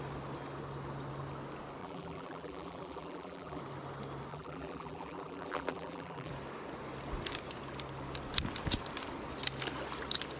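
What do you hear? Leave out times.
Spinning rod and reel in use while a hooked fish is played at the water's edge: faint flowing water with a high, rapid ticking.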